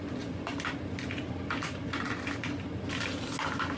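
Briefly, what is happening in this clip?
Irregular light clicks, taps and rustles of cardboard macaron boxes and a paper insert being handled, folded and set down on a countertop.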